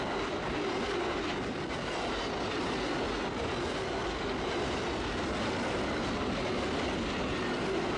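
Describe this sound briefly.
A long train's cars rolling steadily past at speed: a continuous rush of steel wheels on rail with clickety-clack.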